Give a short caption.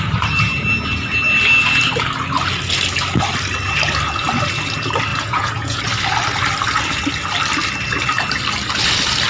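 Water running from a tap into a large plastic tub, with a few splashes and knocks as fish are rinsed in it.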